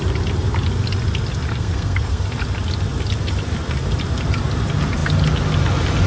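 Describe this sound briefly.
Food-stall background: a steady low hum with scattered faint crackling ticks over it.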